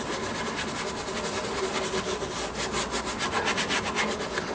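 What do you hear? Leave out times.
Soft-bristle detailing brush scrubbing a degreaser-foamed plastic car door handle: steady, scratchy rubbing made up of rapid back-and-forth strokes.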